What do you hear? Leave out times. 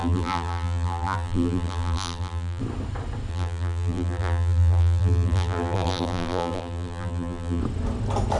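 Mother cat purring, a low steady rumble, while her kittens nurse, with many short soft clicks and rustles from the suckling, shifting kittens.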